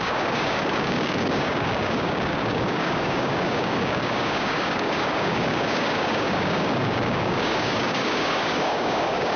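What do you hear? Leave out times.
Loud, steady rush of wind buffeting a phone microphone on a moving motorcycle, mixed with the bike's engine and road noise.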